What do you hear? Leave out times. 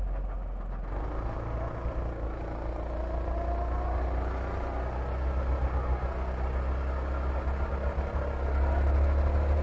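Rental go-kart's small engine running hard, heard from the driver's seat.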